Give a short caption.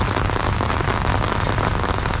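Steady rain falling on an umbrella held overhead and on a wet paved road: a dense, even hiss thick with tiny drop ticks.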